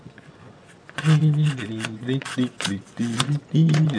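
Cardboard packaging card being torn open by hand: repeated short rasping tears starting about a second in.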